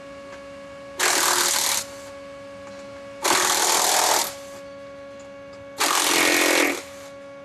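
Cordless impact wrench running in three short bursts of just under a second each, loosening the battery hold-down bolts.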